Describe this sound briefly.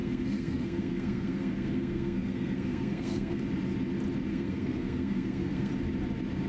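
Steady cabin noise inside a Boeing 787-8 airliner taxiing on the ground: a low, even rumble with a faint steady tone above it.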